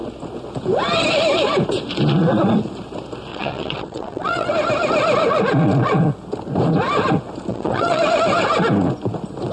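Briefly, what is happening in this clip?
Horses whinnying several times, with hooves clopping on dirt, while a horse is being caught with a lasso.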